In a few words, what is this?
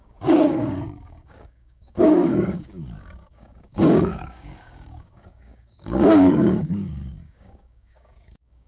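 lion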